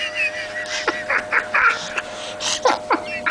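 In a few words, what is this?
baby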